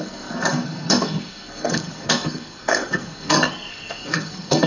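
A series of sharp knocks or clicks, roughly one to two a second at uneven spacing, over a faint steady background.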